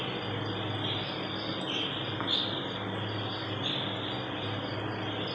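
Gas stove burner lit under an empty wok: a faint steady hiss and low hum, with soft high chirps about once a second.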